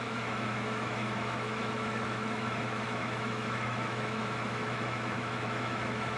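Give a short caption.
Countertop blender motor running steadily, blending a creamy mix of used cooking oil and caustic soda solution for homemade soap.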